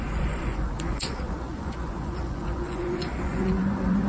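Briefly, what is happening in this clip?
Small metal and plastic parts of an AAP-01 airsoft pistol being handled with a hex key: scattered light clicks and taps.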